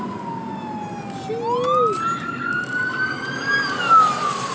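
Emergency vehicle siren wailing: one slow tone that falls, rises about one and a half seconds in, then falls again near the end, over the road noise of a moving car with its window open.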